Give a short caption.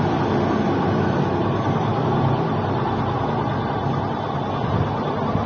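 Lathe machinery running with a steady mechanical hum.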